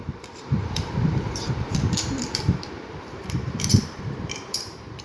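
Small wooden jigsaw pieces clicking and knocking against each other and a tiled floor as they are picked up, slid and fitted, in scattered taps over a steady background noise.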